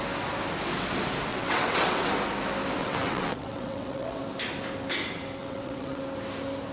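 Stainless-steel rack trolley being handled and hooked onto a machine's overhead lifting hook: a rattling clatter for about two seconds, then two sharp metal clanks about four and a half seconds in, over a steady machinery hum.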